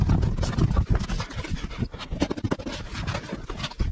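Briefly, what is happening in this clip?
Plywood floor panels being fitted into a PVC inflatable boat: irregular knocks, scrapes and rustling as the boards are pushed against each other and against the hull, over a low rumble.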